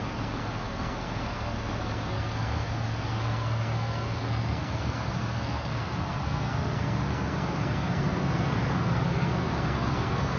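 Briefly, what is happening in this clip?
2012 Jeep Grand Cherokee's 3.6-litre V6 idling steadily, heard from outside the vehicle.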